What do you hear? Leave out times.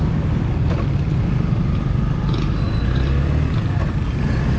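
Steady rumble of wind and a motorcycle engine picked up by a helmet-mounted camera on a moving motorcycle, with street traffic around it.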